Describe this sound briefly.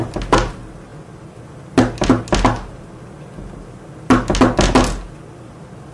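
Knocking on a door: sharp single knocks at uneven gaps.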